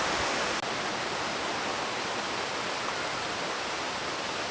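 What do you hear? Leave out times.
Waterfall cascading over rocks into a shallow, rocky stream.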